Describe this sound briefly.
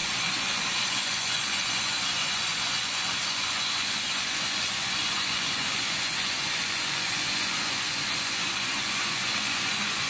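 Xingyi 250 single-phase concrete floor grinder running steadily as its grinding head cuts the laitance off a concrete floor, a constant high hiss and whine.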